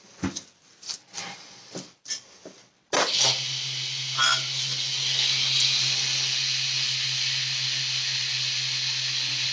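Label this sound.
tattoo machine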